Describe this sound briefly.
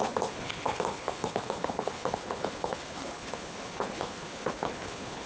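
Long fingernails tapping on a glossy cardboard box.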